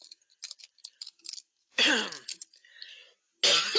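A woman clears her throat twice: a loud rasp with a falling pitch about two seconds in, and a second, harsher one near the end. A few faint light clicks come before.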